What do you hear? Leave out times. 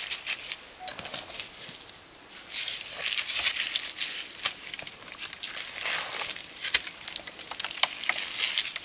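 Crinkling and rustling of something being handled, made of many small crackles.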